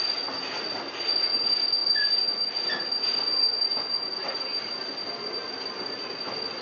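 Western River Railroad train car rolling along the track: a steady rumble of wheels on rail with a constant high-pitched whine over it and a few faint clicks.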